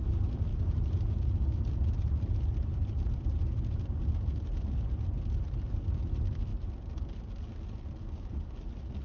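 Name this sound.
car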